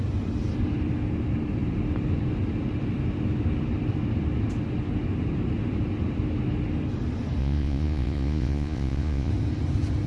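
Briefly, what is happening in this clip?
Steady machinery hum and rush in an Airbus A320neo cockpit with its systems powered.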